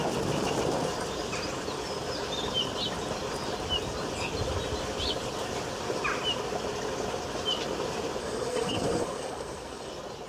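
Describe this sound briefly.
Small garden birds calling: brief high chirps and notes scattered throughout, with an occasional soft flutter of wings.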